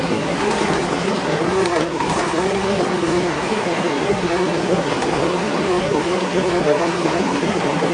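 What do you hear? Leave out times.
Steady drone inside the passenger cabin of a ferry underway, the engines and ventilation running with a constant low hum and no change in pitch.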